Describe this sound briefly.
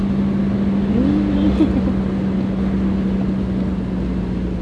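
Toyota Prado four-wheel drive running along a dirt track: a steady engine drone over tyre and road rumble.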